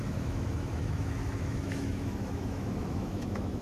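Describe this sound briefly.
Steady hum and hiss of a touch-free automatic car wash, heard from inside the car's closed cabin.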